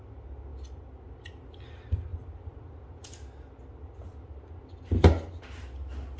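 Handling noises from the plastic housing of a Walch Centralin soap dispenser: scattered light clicks and taps, a sharp knock about two seconds in, and a louder thump a little past halfway as the dispenser is stood upright on the table, over a low steady hum.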